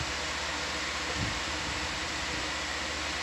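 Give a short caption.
Steady low hiss and electrical hum of the control-room audio line, with a few faint, brief clicks.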